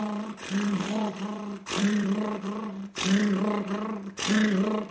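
Lips buzzing without the didgeridoo, with the voice sounded along, in a buzzy drone articulated into the te-wa-ka rhythm. It comes as about four short phrases with brief breaks between them, the tone of each changing as it moves through te, wa and ka.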